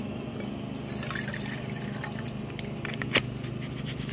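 Water heating in a stainless steel billy can on a small camping stove, with a faint bubbling and liquid sound over a steady low drone. A single light click comes about two-thirds of the way through.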